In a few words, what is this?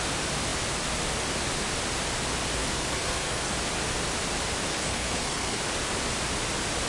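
recording noise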